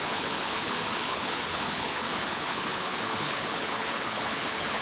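Small waterfall cascading over rocks into a pool: a steady rush of falling water at an even level.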